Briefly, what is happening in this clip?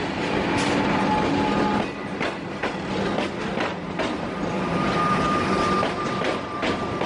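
Melbourne Metro suburban electric trains passing close by.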